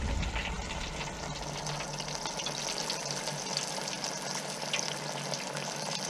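Breaded fish fillets frying in hot oil in a small electric deep fryer: a steady sizzle with fine crackling.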